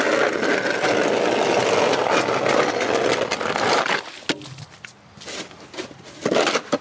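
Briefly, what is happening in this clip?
Snow shovel scraping snow off a paved sidewalk.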